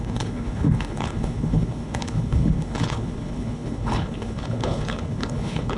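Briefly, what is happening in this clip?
A knife peeling and coring a soft ripe peach over a ceramic plate: wet, squishy cutting sounds with irregular clicks and taps.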